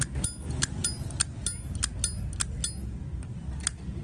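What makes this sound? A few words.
lighter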